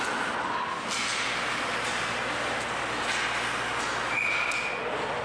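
Indoor ice rink ambience: a steady drone with occasional sharp clacks of sticks and pucks, and a brief high tone about four seconds in.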